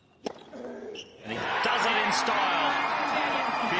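A tennis serve struck with a single sharp crack of racket on ball about half a second in, followed about a second later by a stadium crowd breaking into loud, sustained cheering and shouting for a match-winning ace.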